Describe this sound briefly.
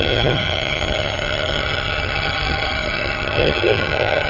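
Underwater sound muffled through a GoPro's sealed dive housing.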